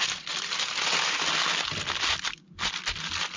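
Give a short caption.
Aluminium foil crinkling as it is folded and crimped shut into a packet around a fish fillet.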